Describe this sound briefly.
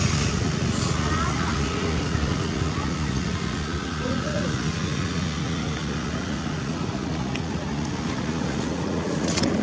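Outdoor background of a steady engine rumble, as of passing motor traffic, swelling and fading several times, with indistinct voices mixed in.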